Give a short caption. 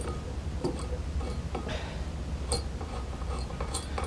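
Small metallic clicks in short, irregular runs: a ratchet wrench turning the bolts of the tapered bushing on a multi-groove V-belt pulley, over a low steady rumble.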